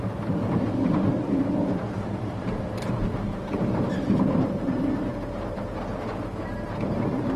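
Truck engine running, heard from inside the cab as a steady low rumble with a faint hum; the truck moves off near the end.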